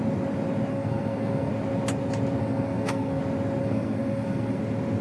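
Combine harvester running, heard from inside the cab: an even machine drone with a steady hum, and a few faint ticks about one and a half to two and a half seconds in.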